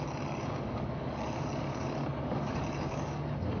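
Moskvitch Aleko's engine running steadily under way, heard from inside the cabin with road and wind noise; the engine note shifts slightly near the end.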